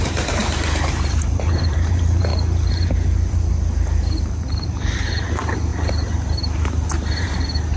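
Outdoor ambience: a steady low rumble of wind with a short, high chirp repeating at an even pace, and two sharp clicks, one about five and a half seconds in and one near the end.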